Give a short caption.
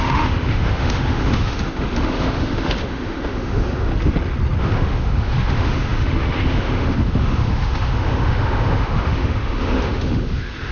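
Wind buffeting the microphone of a camera on a GT Fury downhill mountain bike riding fast down a dirt jump trail, with tyre noise on the hard-packed dirt and rattles and knocks from the bike.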